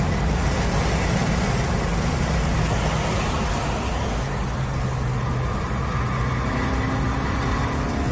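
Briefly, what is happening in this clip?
2016 Ford Focus RS's turbocharged 2.3-litre four-cylinder engine driven hard on a race track, heard from inside the cabin over heavy road and wind noise.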